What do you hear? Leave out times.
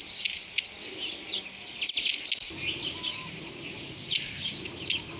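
Small birds chirping.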